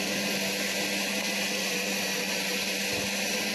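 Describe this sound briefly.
Electric mixer running steadily, its beaters whipping a thick white mixture in a bowl.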